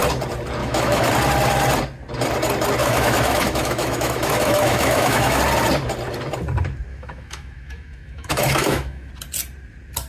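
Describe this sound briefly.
Straight-stitch sewing machine running in spurts as it stitches a rolled hem, with short pauses.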